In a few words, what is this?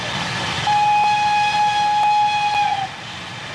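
steam whistle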